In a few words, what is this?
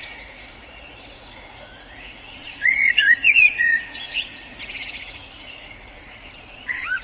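songbird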